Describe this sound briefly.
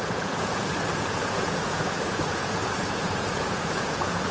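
Forest brook rushing: a steady, even rush of cold water tumbling downhill.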